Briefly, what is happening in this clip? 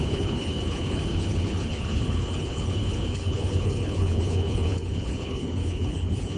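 Foundry green-sand handling machinery running: a loud, steady drone of electric motors and rotating equipment with a constant high whine over a dense rumble.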